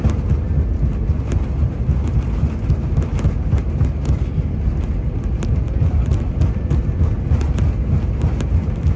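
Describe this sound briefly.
Airbus A320 cabin noise on the landing run.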